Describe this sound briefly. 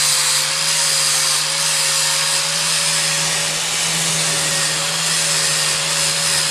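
Angle grinder with a flap disc running continuously, sanding down a weld bead on the sheet-steel door top. Its motor whine holds steady, wavering slightly in pitch as the disc is pressed against the metal, over a constant hiss of abrasive on steel.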